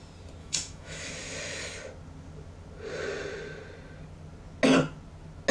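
A man breathes in and out, then coughs twice, under a second apart; the coughs are the loudest sounds. A single sharp click comes shortly before the breaths.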